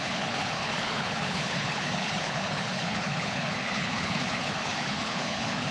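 AV-8B Harrier II's Rolls-Royce Pegasus turbofan at hover power: a steady, loud jet noise as the jet hovers and sinks toward a vertical landing.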